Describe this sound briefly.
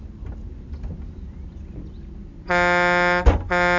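Vehicle rumbling as it rolls across a rough field.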